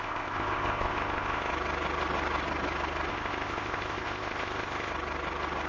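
Tractor engine running steadily at idle, with a fast, even low beat.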